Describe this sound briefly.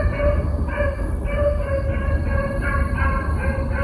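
Beagles baying in the distance while running a rabbit.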